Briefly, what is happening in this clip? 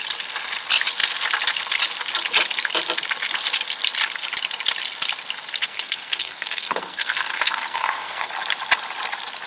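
Cooking sounds: eggs frying in hot oil in a pan, sizzling and crackling, alongside a pot of rice porridge being stirred.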